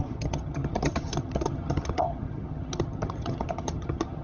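Typing on a computer keyboard: a run of irregular key clicks, with one louder keystroke about two seconds in.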